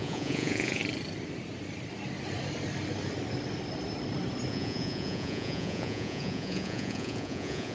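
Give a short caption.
Motor vehicle engine running steadily while travelling, with road noise.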